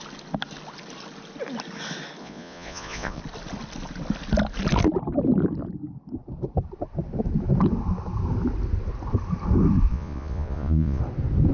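Lake water lapping and splashing against a GoPro's waterproof housing at the surface. About halfway through the camera goes under and the sound suddenly turns muffled and dull, with low sloshing and thumps of water against the housing.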